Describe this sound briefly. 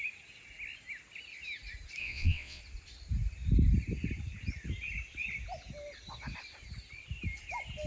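Many small birds chirping and trilling together in a steady chorus.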